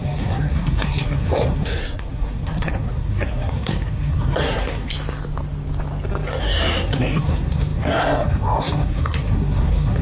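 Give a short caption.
Close-miked eating sounds: wet chewing, lip smacks and mouth clicks as rice and chicken are eaten by hand.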